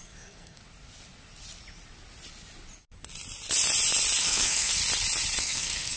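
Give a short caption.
Masala-coated whole fish frying in oil on a hot tawa.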